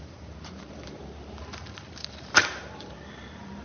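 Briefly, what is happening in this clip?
Old slime being handled and thrown out: scooped from a plastic tub with a metal fork, pulled apart by hand and dropped onto a plastic-bag-lined basket, giving scattered clicks, sticky tearing and plastic crinkling.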